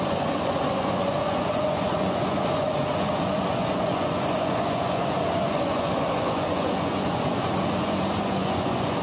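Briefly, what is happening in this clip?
Sany SR150C rotary drilling rig running: a steady, loud hum of its diesel engine and hydraulics, with the pitch shifting and wavering as the load changes.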